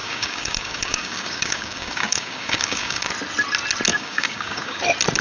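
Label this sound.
spot welder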